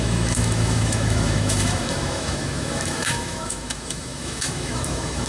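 Rubber bands being stretched around a smartphone and snapping against its body, clamping a freshly glued replacement screen: a few sharp snaps, the loudest about three seconds in.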